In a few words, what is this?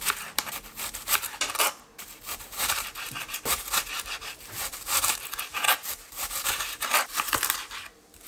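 frying sausage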